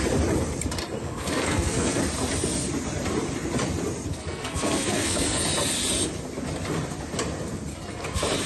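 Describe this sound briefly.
Automated power-cord assembly machine running: steady mechanical clatter of the conveyor and stations.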